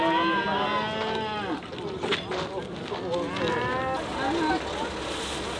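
Cattle mooing: one long moo at the start, then a shorter one about three seconds in.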